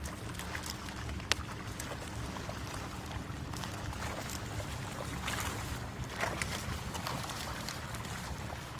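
Small waves lapping and splashing against the side of a fishing boat, over a steady low hum. One sharp click about one and a half seconds in.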